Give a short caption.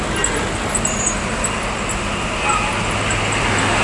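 MAN TGS 40.440 tractor unit's diesel engine idling with a steady low rumble. It grows gradually louder.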